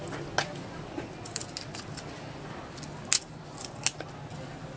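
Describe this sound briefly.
Raw shrimp being peeled by hand: an irregular scatter of sharp clicks and crackles as shells and heads are snapped off.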